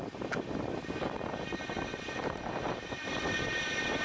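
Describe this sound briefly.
Jet airliner engines: a loud rushing noise with steady whining tones.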